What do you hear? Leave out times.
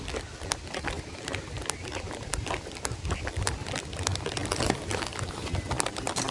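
Footsteps on a gritty asphalt lane: faint irregular crunching with scattered sharp clicks.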